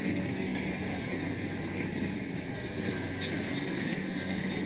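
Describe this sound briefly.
Kubota DC-70 Plus combine harvester's diesel engine running steadily as it cuts rice through soft, waterlogged ground.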